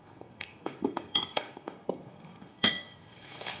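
A child's spoon clinking and scraping against a bowl while eating: a string of short, irregular clinks, a few with a brief ring, louder ones about one and a half seconds in and near three seconds.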